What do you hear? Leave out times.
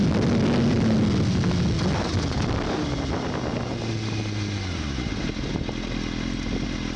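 Kawasaki sport bike engine heard from onboard, running steadily under way with wind rush.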